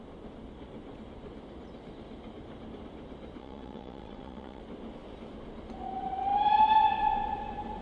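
A steam locomotive's whistle sounds once, about five and a half seconds in: a single clear note that rises slightly as it opens and lasts about two seconds, over a steady rumble.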